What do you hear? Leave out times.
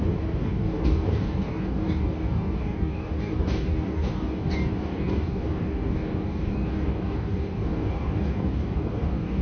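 Berlin U-Bahn F90 three-phase AC train running along the line, heard from on board: a steady rumble of wheels on rail with steady motor tones.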